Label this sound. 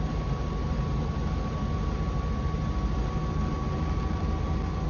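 helicopter warning horn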